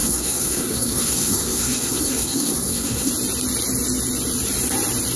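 Chopped onion sizzling gently in melted butter in a pressure cooker pan: a steady soft hiss, with a faint low hum underneath.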